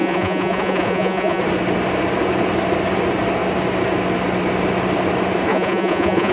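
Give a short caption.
JCB backhoe loader's diesel engine running steadily while its backhoe arm digs, an unbroken drone with a steady hum.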